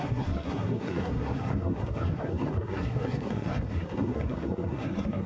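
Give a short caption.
Wind buffeting the microphone of a moving bike: a loud, steady, fluttering rush, heaviest in the low range.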